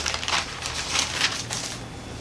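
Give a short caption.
Paper rustling and crinkling in irregular bursts as the pages of a Bible are leafed through, over a faint low hum.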